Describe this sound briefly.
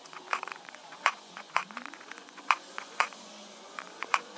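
Hand embroidery needle punching through taut fabric in an embroidery hoop, with thread pulled through behind it.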